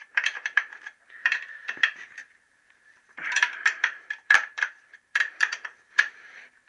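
A steel spanner clinking on the head-steady nuts and bracket of a Triumph T120R Bonneville's cylinder head: bunches of short metallic clicks and taps, with a pause of about a second near the middle.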